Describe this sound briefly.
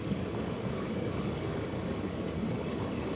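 Indian Railways passenger coaches rolling past, a steady, loud rumble of steel wheels running on the rails.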